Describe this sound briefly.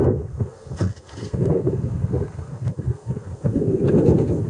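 Wind buffeting the microphone in uneven gusts, a low rumble that swells and drops away, mixed with indistinct chatter of people nearby.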